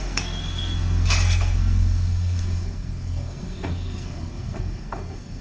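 Wooden spatula stirring and scraping thick gravy in a metal kadhai, with scattered knocks and a couple of short metallic clinks of utensils, over a steady low hum.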